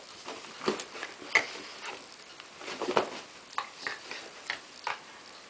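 A whippet puppy and a young saluki play-wrestling on a dog bed: irregular soft clicks, taps and scuffles, sharpest about one and three seconds in.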